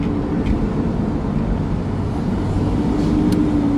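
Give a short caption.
Steady low rumble of an engine or motor in the background.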